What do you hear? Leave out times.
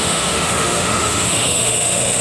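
Steady road traffic and vehicle engine noise, heard while moving along a city road.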